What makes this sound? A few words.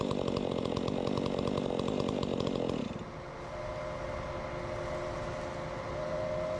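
chainsaw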